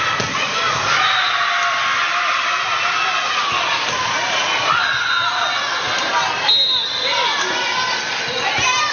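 Volleyball rally sounds: players and spectators calling out and shouting over a crowd murmur, with a few sharp smacks of the ball being hit, about half a second in and again about six and a half seconds in.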